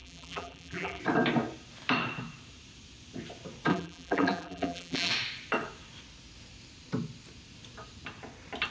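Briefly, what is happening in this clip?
Steel-backed brake pads being handled and pushed into a caliper carrier: irregular metal clinks, knocks and scrapes.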